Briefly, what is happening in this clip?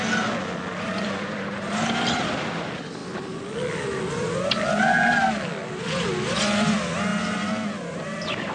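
FPV quadcopter's T-Motor F60 Pro motors and propellers whining, the pitch swooping up and down with each throttle change, picked up by the GoPro on the drone along with the engines of motocross bikes on the track.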